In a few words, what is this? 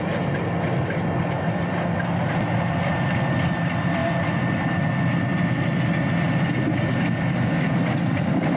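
diesel locomotive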